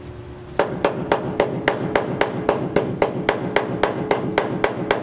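MIG welder stitch-welding thin rusted sheet steel: a rapid, even run of short sharp arc pops, about four a second, starting about half a second in.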